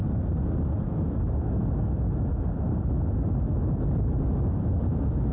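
Motorcycle on the move: a steady low rumble of engine and road noise.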